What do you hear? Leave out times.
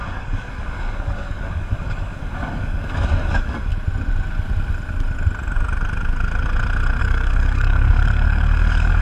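Valtra N101 tractor's four-cylinder diesel engine running as the tractor pushes a V-plough towards the camera.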